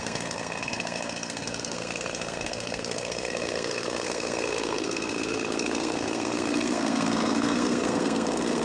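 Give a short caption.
Chainsaw running while limbing a felled pine.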